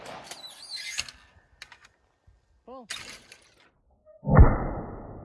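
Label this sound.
shotgun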